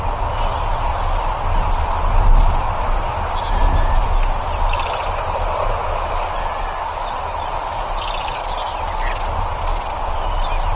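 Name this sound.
insect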